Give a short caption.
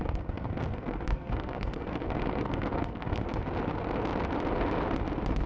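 Castillo aerial fireworks display in its closing barrage: shell bursts and crackle follow one another without a break, so the bangs merge into one continuous din.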